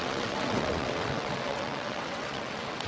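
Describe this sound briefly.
Steady rain falling.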